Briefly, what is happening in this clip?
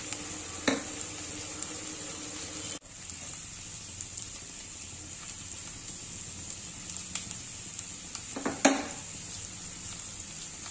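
Chicken pieces frying in oil in a stainless steel pan with a steady sizzle.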